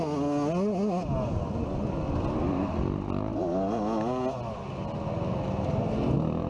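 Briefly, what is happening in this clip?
Dirt bike engine running hard and revving up and down over and over as the rider works the throttle and shifts through the trail, heard from on board the bike.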